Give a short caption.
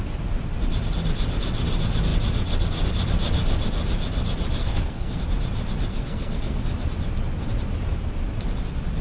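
HB graphite pencil shading on smooth Bristol paper.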